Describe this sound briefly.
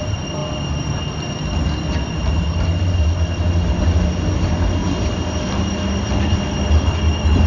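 Class 399 tram-train rolling slowly past on street track as it pulls into the stop. Its low rumble grows steadily louder as the cars come alongside.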